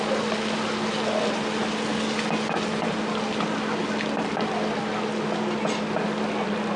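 Rosé pasta sauce simmering in a pan over a gas burner, with a steady low hum underneath. Wooden chopsticks stir the spaghetti and knock sharply against the pan, twice in quick pairs about two and four seconds in.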